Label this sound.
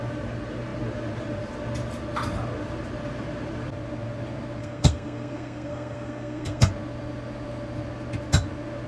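hammer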